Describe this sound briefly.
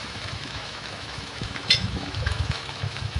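Spatula stirring and scraping potatoes in a nonstick kadai with a light frying sizzle, with a few sharp clicks of the spatula against the pan.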